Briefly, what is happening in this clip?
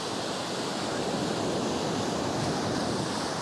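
Sea surf on a rough day.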